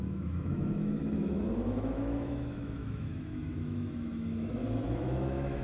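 Ducati V4 S superbike's V4 engine running in third gear at about 50 km/h. Its note climbs about a second in, holds, dips briefly and climbs again.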